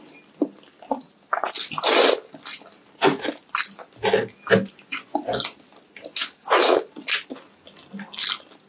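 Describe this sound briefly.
Close-up eating sounds: a person bites and chews crisp food with sharp crunches and wet mouth noises.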